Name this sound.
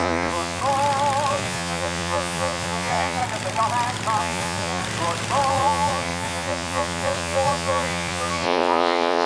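aircraft engine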